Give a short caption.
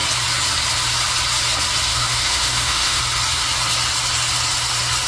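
Beef chuck roast searing in hot butter and oil in a cast-iron skillet: a steady sizzle.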